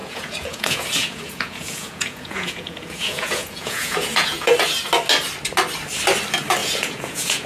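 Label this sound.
utensils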